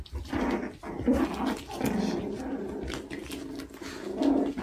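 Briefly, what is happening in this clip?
Toy poodle puppies play-growling as they wrestle.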